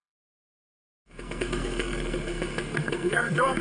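Silence, then about a second in a dirt bike's engine comes in idling steadily with a low hum. There is a single click near the end, and a man's voice starts over it.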